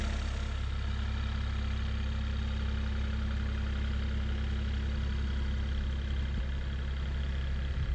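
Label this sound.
excavator engine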